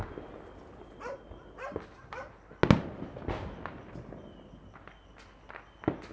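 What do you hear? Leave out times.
Fireworks and firecrackers going off at irregular intervals, sharp bangs of varying loudness.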